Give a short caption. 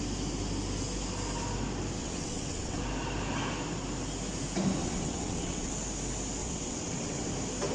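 Steady factory-floor noise in a steel fabrication workshop: a constant low hum and hiss from machinery.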